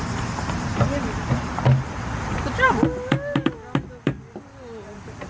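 Sharp knocks and clacks on a metal playground structure: one about one and a half seconds in, then a quick irregular run of about five near the middle.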